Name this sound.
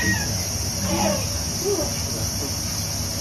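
cat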